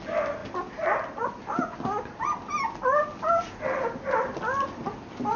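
A litter of eight-day-old borzoi puppies squeaking and whimpering, many short calls that bend up and down in pitch, overlapping several a second.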